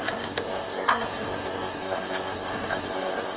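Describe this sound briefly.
Kitchen knife tapping on a plastic cutting board while dicing a pepper: scattered sharp taps.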